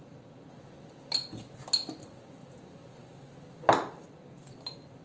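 A spoon clinking twice against a small glass spice jar, then the jar set down on the countertop with a knock about three and a half seconds in, the loudest sound, followed by a light clink.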